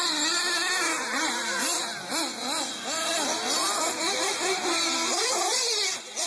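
Several nitro RC truggies' small two-stroke glow-fuel engines racing, their high whines rising and falling over one another as the drivers throttle up and back off around the track.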